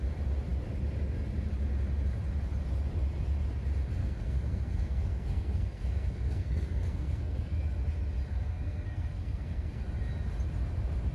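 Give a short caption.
Cars of a Union Pacific manifest freight train rolling past, their steel wheels running steadily on the rails.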